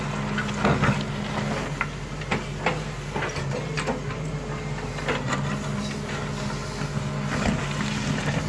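Diesel engine of a wheeled excavator running steadily under load while it digs soil, with scattered sharp knocks and clanks from the working bucket and arm.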